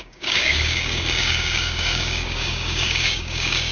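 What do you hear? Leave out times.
Electric scroll saw running, its reverse-tooth blade cutting fretwork through thin wood: a steady motor hum under the blade's fast chatter.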